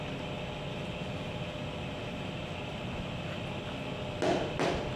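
Steady background hum, then two sharp clinks of a spoon against a metal dinner plate, about half a second apart, near the end.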